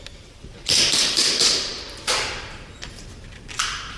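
Airsoft guns firing single shots at an irregular pace: a quick run of sharp cracks about a second in, another a little later, and two more near the end. Each crack echoes around a large, empty warehouse hall.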